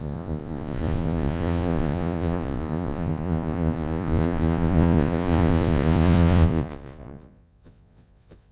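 Thunderstorm sound: a heavy rumble of thunder with a rushing wash of storm noise that swells and then cuts off abruptly about six and a half seconds in. Faint light footsteps follow near the end.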